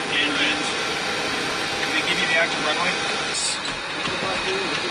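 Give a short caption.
Jet aircraft noise.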